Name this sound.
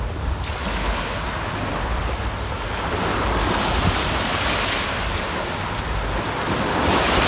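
waves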